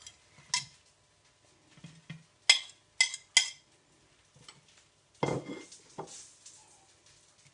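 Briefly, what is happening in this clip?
Scattered clinks and knocks of a fork and ceramic plate as peeled tomatoes, garlic and coriander are handled on it.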